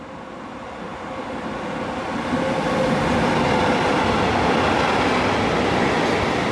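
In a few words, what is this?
freight train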